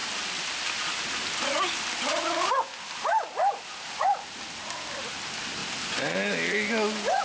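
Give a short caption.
Steady rain falling, with a Jack Russell terrier barking in short bursts.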